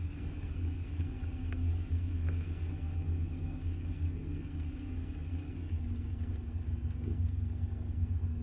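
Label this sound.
boat engine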